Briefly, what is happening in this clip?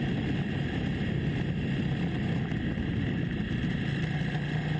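KTM 950 Adventure S's 942 cc V-twin engine running at a steady cruise on a gravel track. Its note holds steady for long stretches and shifts slightly a few times, under a constant rough rumble.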